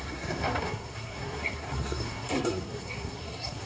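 Steady low rumble of a swan boat moving across the water, with a sharp knock about two and a half seconds in and a smaller one near the start.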